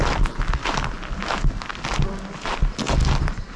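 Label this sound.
footsteps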